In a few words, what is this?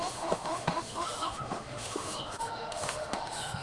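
chicken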